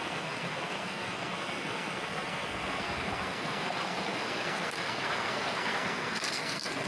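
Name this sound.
stream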